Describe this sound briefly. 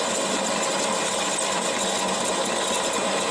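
MN-80 benchtop lathe running with a steady gear whine while boring a taper in a stainless steel tube held in a steady rest.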